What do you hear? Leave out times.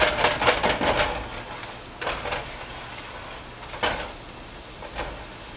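A flour roux sizzling in a pan.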